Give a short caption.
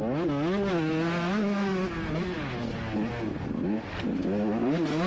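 125cc two-stroke motocross bike engine revving hard, its pitch climbing and dropping over and over as the throttle is worked and gears change.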